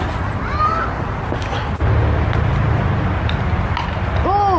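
Putter striking a golf ball on a mini-golf course: a few sharp single clicks over a low outdoor rumble. Near the end there is one short call that rises and falls.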